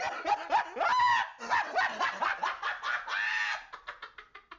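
A man laughing loudly in repeated bursts that glide up in pitch, breaking down into short quick breathy pulses that fade out near the end.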